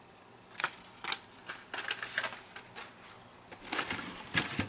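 Hot Wheels blister-carded toy cars and a cardboard case being handled: scattered light plastic clicks and rustles, coming more often in the last second or so.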